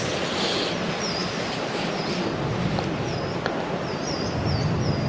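Steady rush of river water with a small bird calling in the middle: a series of short, high, dipping chirps repeated about a dozen times.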